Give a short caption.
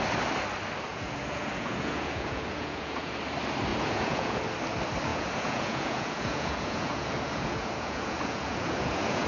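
Sea waves breaking and washing up a coarse sand beach among rocks.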